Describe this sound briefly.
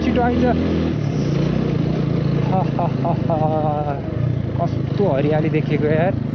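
Motorcycle engine running steadily while riding.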